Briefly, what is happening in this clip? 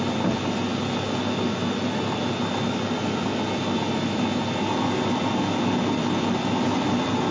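Metal lathe running under power feed, taking a light screw-cutting pass as the tool traverses an oiled steel workpiece.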